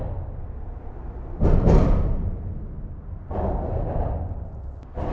Normandie, France - Pont de Normandie
The Normandie bridge, recorded inside the bridge. This is an extreme environment, with an exacerbated violence. A lot of trucks are driving fast, doing huge impacts on the bridge structure. This bridge is very big and an interesting place to record.
21 July